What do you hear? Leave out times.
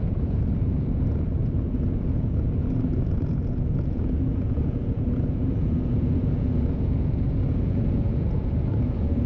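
A car driving: a steady rumble of road and engine noise, with a faint wavering hum.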